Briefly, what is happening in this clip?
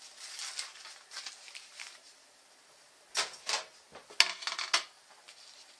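A kitchen knife slits the plastic film over a tray of raw chicken breasts, and the film crackles and rustles as it is peeled back. The sound comes in irregular bursts.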